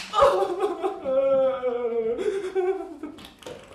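A high-pitched, laughing vocalisation from a performer, its pitch wavering and sliding down over about three seconds. A single sharp knock sounds near its start, about half a second in.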